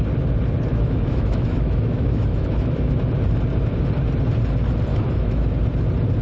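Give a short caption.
Train running at speed heard from inside the driver's cab: a steady low rumble that does not change.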